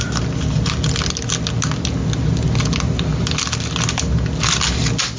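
Small clear plastic parts bag crinkling and rustling in the hands, with irregular light crackles and clicks, as a bundle of thermal fuses is worked out of it.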